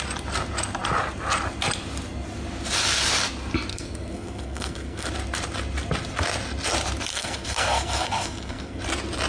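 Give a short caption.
Rolling pizza cutter slicing a toasted, meat-filled flatbread on a wooden cutting board, the crisp crust tearing under the wheel, after a spatula lifts it off a griddle. Irregular scrapes, clicks and knocks.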